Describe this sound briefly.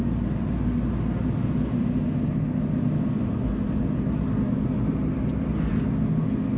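Car cabin noise while driving: a steady low road and engine rumble heard from inside the car.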